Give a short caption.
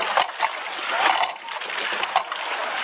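Racing rowing shell under way.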